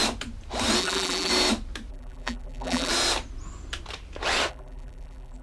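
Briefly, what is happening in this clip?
Cordless drill boring a rivet hole through a lawnmower's metal handle tube.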